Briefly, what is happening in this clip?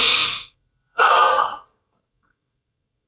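A man breathing heavily.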